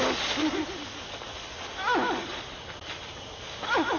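An owl hooting in a film soundtrack: about three rising-and-falling hoots a second or so apart, over a steady hiss of night ambience.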